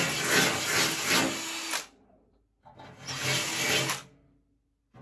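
Cordless drill boring a hole through the sheet-metal cover of an electrical panel. It runs for about two seconds, stops briefly, then runs again for about a second and a half.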